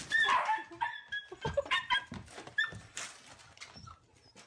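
Dog whimpering: a string of short, high-pitched whines that fade out after about four seconds.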